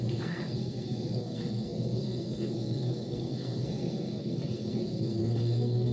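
A low steady background hum, swelling briefly about five seconds in, with faint soft ticks scattered through it.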